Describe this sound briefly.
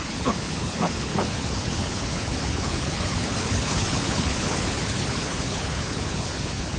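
Steady wind blowing through the pond-side vegetation.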